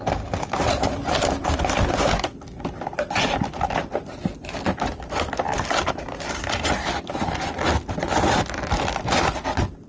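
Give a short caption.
Clear plastic blister packaging of a carded action figure being handled and pried open, crinkling and crackling in quick, irregular clicks.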